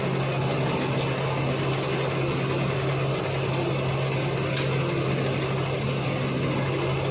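A steady low machine hum with one faint click about five seconds in.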